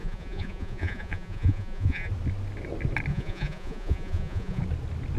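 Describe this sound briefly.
Underwater rumble and gurgling of a scuba diver's exhaled bubbles, with scattered faint clicks.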